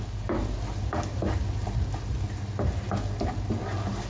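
A utensil stirring and scraping a pan of simmering tomato-onion masala gravy with cashew powder mixed in, in short strokes about two a second, over a light sizzle and a steady low hum.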